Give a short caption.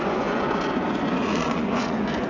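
Jet roar of two fighter jets, one a Eurofighter Typhoon, passing overhead.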